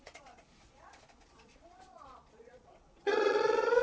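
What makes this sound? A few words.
singing voice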